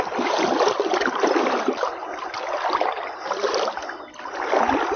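Legs in waders pushing through shallow lagoon water, the water sloshing and splashing in surges with each stride.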